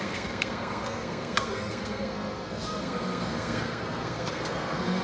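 Steady hum and background noise of an indoor electric go-kart track, with a few sharp clicks from the kart's seat harness being fastened.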